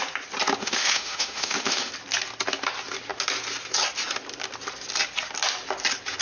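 Cardboard-and-plastic blister package being torn open and crinkled by hand: a continuous run of irregular crackles and small rips.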